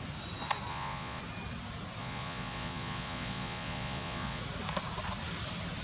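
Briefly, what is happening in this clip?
Steady high-pitched drone of insects over a low rumble.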